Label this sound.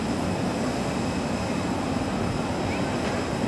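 jet engine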